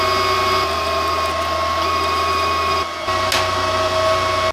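Wire-feed motor of a Titanium 170 MIG welder running steadily with the gun trigger held, pushing solid wire through the gun liner. It dips briefly about three seconds in, a sharp click follows, and it cuts off abruptly near the end.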